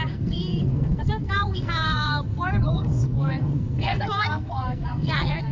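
Women talking in conversation, with a steady low rumble underneath.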